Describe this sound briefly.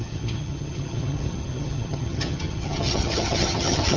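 Utensils scraping and rubbing at an aluminium frying pan of simmering brown sauce.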